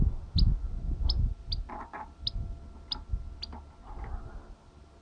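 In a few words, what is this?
goldfinch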